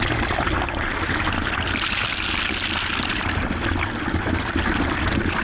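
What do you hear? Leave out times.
Water from a garden hose pouring into a plastic bucket, heard from the bottom of the bucket as it fills: a steady rushing splash that starts suddenly.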